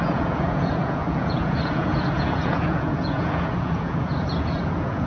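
Steady low rumble of distant city traffic, with faint high chirps scattered through it.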